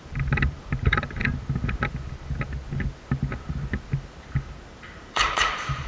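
Footsteps and gear rustling from a player moving through a maze of plywood walls, with small clicks, then two sharp cracks a fraction of a second apart about five seconds in.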